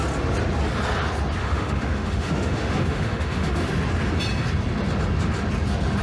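Freight boxcars rolling past at a road crossing: a steady rumble of steel wheels on the rails as the train is shoved along.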